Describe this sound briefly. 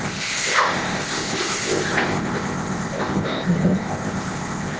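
A 20-litre water-jar washing machine running steadily: a constant motor hum under an even hiss, with a few faint knocks.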